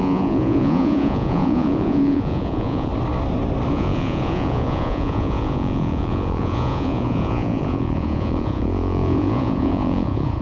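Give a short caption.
Honda CRF450 single-cylinder four-stroke motocross bike engine running hard, its pitch rising and falling again and again as the rider opens and shuts the throttle around the track, heard from the rider's helmet.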